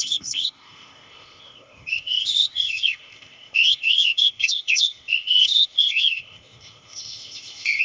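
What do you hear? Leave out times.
Oriental magpie-robin singing in full voice.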